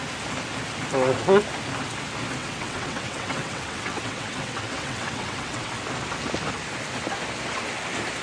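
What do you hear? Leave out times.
Steady rain falling, an even hiss with no break.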